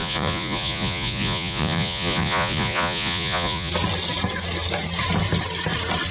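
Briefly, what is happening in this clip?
Hand scrubbing the outside of a pressure cooker in a steel sink.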